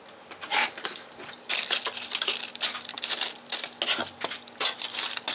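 Metal kitchen tongs clicking and parchment paper crinkling as raw chicken breasts are flipped on a sheet pan. After about a second of quiet come a couple of sharp clicks, then a busy run of crackling from about one and a half seconds in.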